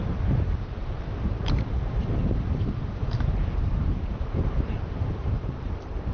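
Wind rumbling steadily on the microphone. Two short, sharp clicks stand out, about one and a half and three and a half seconds in.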